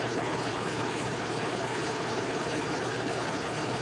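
An engine running steadily at idle, an even drone with a fast regular pulse that does not change.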